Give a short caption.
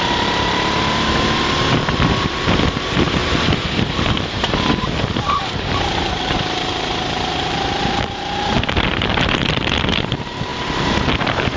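Racing kart's Honda engine heard onboard at racing speed, its revs climbing along the straights and dropping off into the corners, over a rush of vibration and wind.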